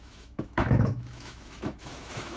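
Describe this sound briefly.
Clear cellophane gift wrap crinkling and rustling as it is handled, with scissors snipping ribbon ends. A sharp knock.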